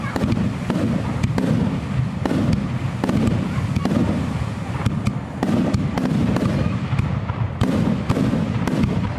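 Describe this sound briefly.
Aerial firework shells bursting in rapid, overlapping bangs, with a rumbling echo rolling back from the surrounding mountains.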